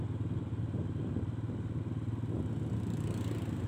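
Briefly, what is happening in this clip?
Motorbike traffic heard from a rider's position.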